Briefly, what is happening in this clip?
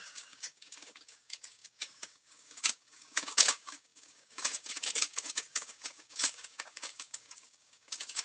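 Rapid, irregular clicking and clattering of plastic parts, sped up, as the bottom carriage of a Dyson DC40 vacuum cleaner, with its cogs and hose, is worked into place by hand.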